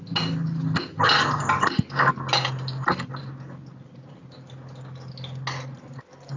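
A spoon clinks and scrapes against steel bowls and a small frying pan in a run of irregular taps and rattles, with one sharp tap near the middle, over a low steady hum.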